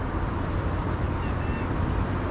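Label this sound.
wind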